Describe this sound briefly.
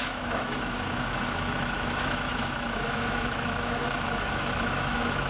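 Construction machinery engines running steadily during a concrete pour.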